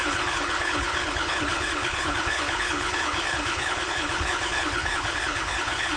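Rebuilt Toyota 1JZ inline-six being turned over on its starter motor with a steady, even cranking rhythm, to build oil pressure through the engine and turbo; it stops abruptly near the end.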